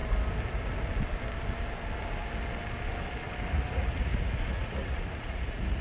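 EcoReco M5 electric scooter ridden along a street: low rumble of wind and road noise on the microphone, with a faint motor whine slowly rising in pitch.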